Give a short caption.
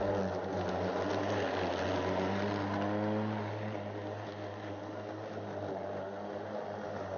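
Greenworks electric lawn mower running and cutting tall grass and dandelions.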